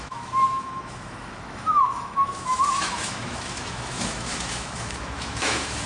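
A person whistling a few short notes, one of them sliding up in pitch and back down. Two brief noisy sounds follow later.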